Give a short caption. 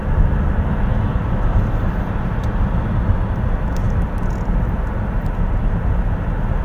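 Steady road and engine noise heard inside the cabin of a moving car, low and even throughout.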